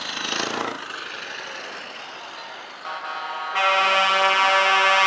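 Truck air horn gives one long, steady blast. It starts about three seconds in and gets much louder about a second later.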